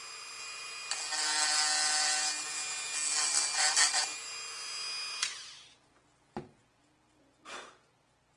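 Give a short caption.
Handheld rotary tool running with a small bit, grinding old epoxy out of a balsa-wood armature joint: a steady motor whine with loud grinding while the bit bites, easing off between bites.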